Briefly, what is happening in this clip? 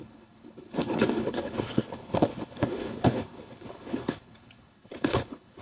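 Snap-off utility knife slitting packing tape on a cardboard box in several scraping strokes with short pauses between them.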